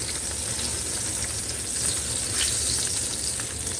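Hot oil sizzling steadily in a skillet as flour-dredged pork chops fry, with a couple of faint clicks about two seconds in.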